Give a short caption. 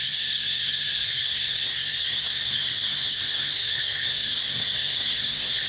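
Steady, high-pitched insect chorus droning without a break, with a few faint clicks now and then.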